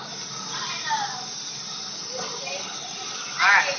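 A garden hose spray nozzle hissing steadily as it wets paper towels laid on garden soil; the spray comes on suddenly at the start.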